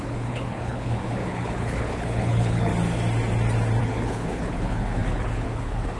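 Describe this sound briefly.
City street traffic: a steady wash of road noise.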